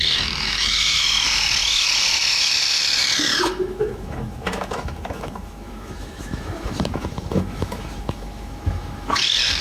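Caracal kitten calling with a long, high-pitched, laser-like meow lasting about three and a half seconds, then a second call starting near the end that dips and rises in pitch. In between there are light knocks and scuffles as it climbs about on a plastic pet carrier.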